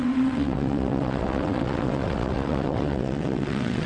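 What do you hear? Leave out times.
Sport motorcycle engine pulling along at speed, its pitch rising and falling with throttle and gear changes through the bends, under heavy wind rush on the microphone.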